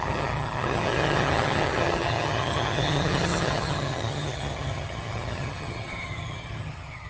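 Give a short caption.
Honda Vario 150 scooter's single-cylinder engine.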